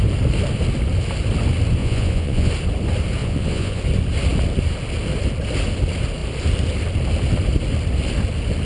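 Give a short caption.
Wind buffeting the camera microphone over water rushing past the hull of a C&C 34/36 sailing yacht under way: a steady rumbling noise.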